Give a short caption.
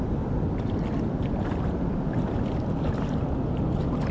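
Hooked American shad splashing at the surface beside a kayak and a hand grabbing it out of the water.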